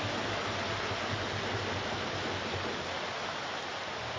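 Large stadium crowd applauding, a steady wash of clapping.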